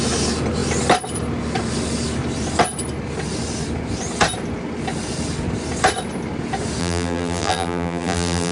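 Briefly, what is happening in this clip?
Tractor-mounted Protech post driver dropping its 300-plus-kilo weight onto the top of a chestnut fence post, driving it into the ground.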